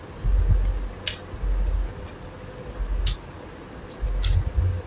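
Several light, separate clicks and taps as the laptop's battery cable connector is pushed back into its motherboard socket with a small screwdriver, with low handling bumps in between.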